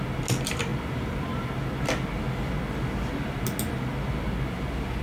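Scattered sharp clicks of a computer keyboard and mouse, over a low steady hum. There is a quick run of three clicks just after the start, a single click about one and a half seconds in, and a pair of clicks near four seconds.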